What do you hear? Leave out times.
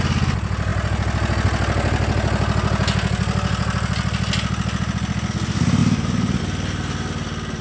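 American Landmaster Trail Wagon UTV engine running steadily as the vehicle drives along, pulling a log on a cargo carrier.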